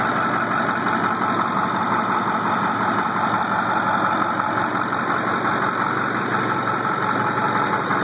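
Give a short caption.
Ford F-250's Power Stroke V8 turbo-diesel idling steadily.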